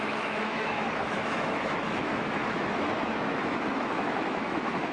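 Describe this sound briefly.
Autorack freight cars rolling past on steel wheels over the rails, a loud, steady rolling noise that does not change in level.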